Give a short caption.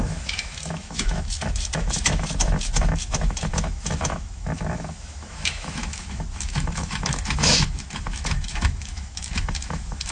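Socket ratchet clicking and metal tools clinking as the short-throw shifter's mounting bolts are tightened down in a cross pattern.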